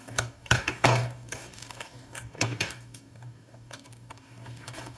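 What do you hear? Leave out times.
Scissors snipping through tape and cardboard on a small parcel, with the box being handled and tape crinkling: irregular sharp snips and clicks. A steady low hum runs underneath.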